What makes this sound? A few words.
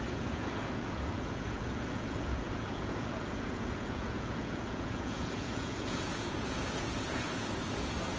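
city noise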